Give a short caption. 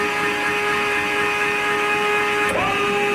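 Electric drive motor of a Ladies First automatic chicken coop door running with a steady whine as the door reopens part way during its close cycle.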